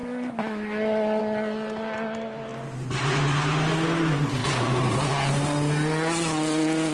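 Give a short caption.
Rally cars, among them Mitsubishi Lancer Evolutions and a Peugeot 208 R5, passing one after another at full throttle, engines revving hard, the pitch climbing through each gear and dropping at each shift.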